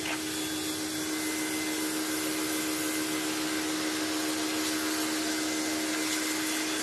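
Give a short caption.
Steady drone of a running motor, holding one constant pitch.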